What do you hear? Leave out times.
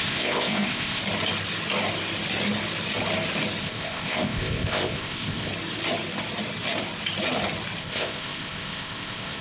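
Moong dal deep-frying in hot oil inside a steel mesh strainer: a steady sizzle.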